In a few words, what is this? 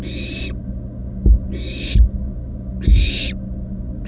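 barn owl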